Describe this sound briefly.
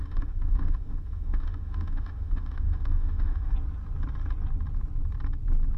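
Suzuki Jimny driving on a dirt road: a steady low rumble of engine and tyres, with frequent small irregular knocks and rattles from the rough surface.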